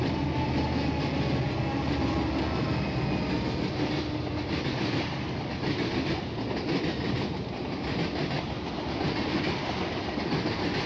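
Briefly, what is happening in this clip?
HO scale model freight train rolling past, its wheels running with a steady rumble and a clickety-clack over the rail joints.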